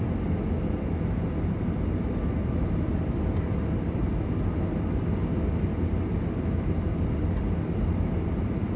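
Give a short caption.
Steady roar of an Airbus A320-family airliner's jet engines and rushing air, heard inside the cabin over the wing during the climb after takeoff.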